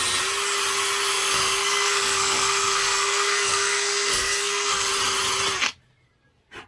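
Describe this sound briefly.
Bosch cordless drill spinning a wire brush against a Volvo 940's rear wheel hub face, scrubbing off rust to leave a smooth surface for the brake disc.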